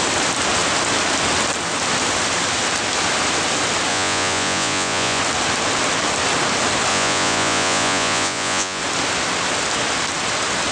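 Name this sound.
rain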